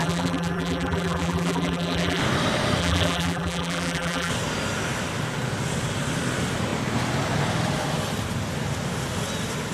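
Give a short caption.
Steady outdoor background noise with a low rumble, even throughout, with no distinct sound standing out.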